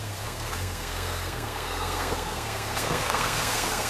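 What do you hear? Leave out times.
Dacia Duster's diesel engine running low and steady, heard from inside the cabin as the car crawls over a rough track, tyres crackling over gravel and stones.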